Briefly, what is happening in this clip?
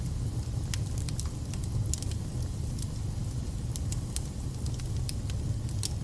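Wood fire burning in a fireplace: a steady low rumble with frequent sharp crackles and spits.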